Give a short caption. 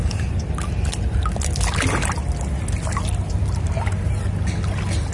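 Shallow muddy water sloshing and splashing as hands grope through it and grab a large fish, with separate splashes.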